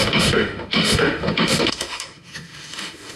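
Ratchet clicking rapidly as an 8mm Allen socket winds out a rear brake caliper slider bolt. The clicks stop a little over one and a half seconds in, leaving faint metal handling.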